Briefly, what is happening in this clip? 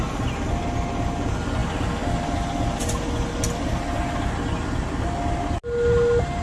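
A GE-built CC 203 diesel-electric locomotive passes close by at shunting speed, its engine rumble swelling as it draws near. Over it a level crossing's warning alarm beeps in a steady repeating pattern.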